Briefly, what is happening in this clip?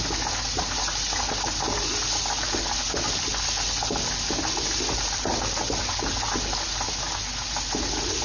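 Sliced onions and ginger-garlic paste sizzling steadily in hot oil in a metal pan, stirred with a wooden spatula that taps and scrapes against the pan again and again.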